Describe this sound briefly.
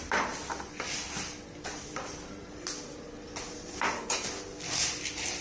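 A plastic spoon stirs a dry puffed-rice bhel mixture in a plastic mixing bowl, making rustling and scraping sounds. Several sharp clacks of utensils on the bowl break through.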